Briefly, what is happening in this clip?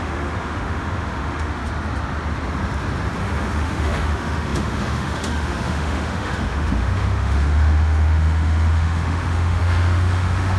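Street traffic: a steady low rumble of passing vehicles.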